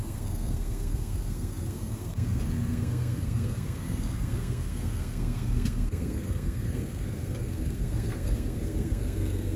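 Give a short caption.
Low engine and road rumble inside a moving city bus, the engine note shifting up and down as it drives.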